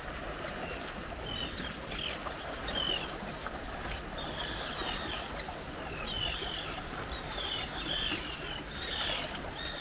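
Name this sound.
bird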